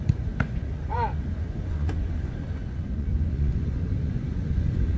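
Two sharp thumps of a football about a third of a second apart, then a short voice-like call, over a steady low rumble.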